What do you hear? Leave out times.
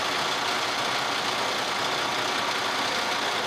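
MAN bus diesel engine idling steadily, heard close at the open engine bay with its accessory belts and pulleys turning.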